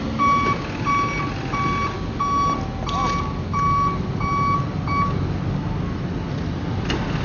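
Dump truck's reversing alarm beeping, about eight even beeps at roughly one and a half a second, stopping about five seconds in, over the truck's running engine as it backs up.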